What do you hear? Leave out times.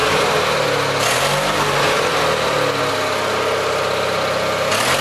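Gravely 817 tractor engine running through a new muffler with an extension piece, revved up and let back down several times. The exhaust note is free of its former big-block bark.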